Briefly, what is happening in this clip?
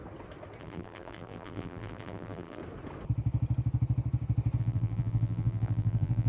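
A pickup truck's engine and tyres coming closer, growing louder.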